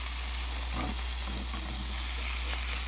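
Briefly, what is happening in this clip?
Two ground-beef patties sizzling in hot oil in a cast iron skillet: a steady frying hiss with a few faint clicks.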